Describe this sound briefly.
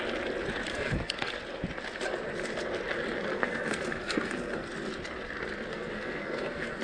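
Mountain bike rolling over grass and a leaf-strewn dirt trail.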